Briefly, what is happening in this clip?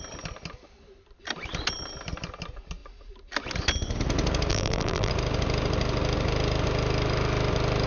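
Small four-stroke petrol lawnmower engine being pull-started: a few short pulls of the recoil starter.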